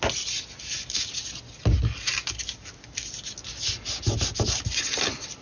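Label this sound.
paper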